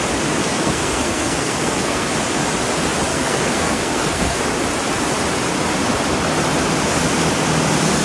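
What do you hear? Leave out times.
Ocean surf breaking on a beach.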